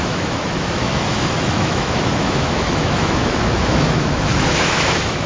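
Ocean surf washing against rocks, a steady rush of water with one wave breaking louder about four and a half seconds in.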